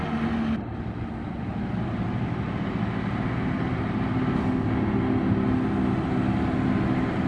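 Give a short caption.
Dresser motor grader's diesel engine running under load while it grades dirt, its pitch shifting as the load changes, with a few short sharp clicks.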